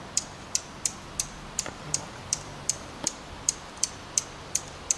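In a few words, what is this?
finch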